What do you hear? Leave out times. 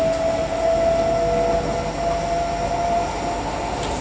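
SMRT C151C electric metro train heard from inside the carriage while running at speed.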